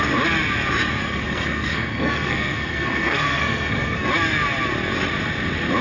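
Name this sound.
dirt bike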